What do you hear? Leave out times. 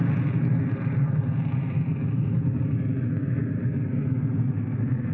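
Jet noise from an F-22 Raptor's twin turbofan engines in flight.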